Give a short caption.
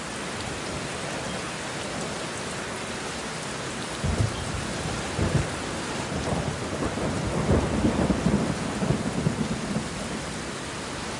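Heavy, steady rain with thunder.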